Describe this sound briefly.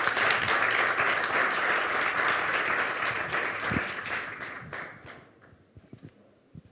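Audience applauding.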